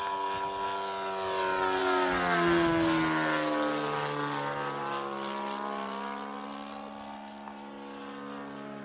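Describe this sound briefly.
Engine of a radio-controlled scale warbird model running in flight as the plane makes several passes. Its pitch drops as the plane goes by and rises as it comes back.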